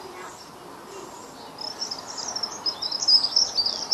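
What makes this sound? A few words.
bird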